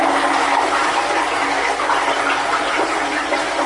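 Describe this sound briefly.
A toilet flushing.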